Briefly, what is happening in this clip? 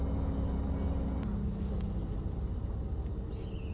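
City bus heard from inside the passenger cabin while driving: a steady low engine and road rumble, with the engine note stepping to a new pitch a few times.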